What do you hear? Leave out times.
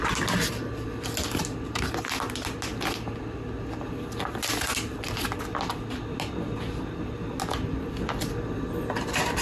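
Plastic vacuum-pack bags crinkling and rustling as they are handled.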